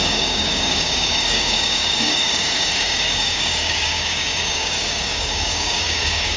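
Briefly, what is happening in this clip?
Freight train cars rolling by on steel wheels.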